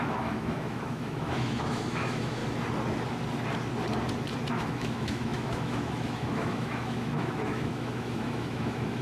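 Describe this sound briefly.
Paper towel rustling and crinkling as hands blot wet banana slices.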